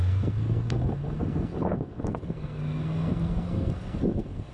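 A vehicle engine rising in pitch over the first second and a half, then running steadily, with several short knocks and clicks and wind on the microphone.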